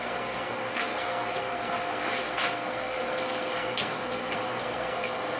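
Steady background hum with two level tones, and a few faint clicks.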